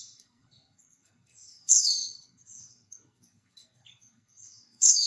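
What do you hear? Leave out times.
Female white-eye (pleci) calling.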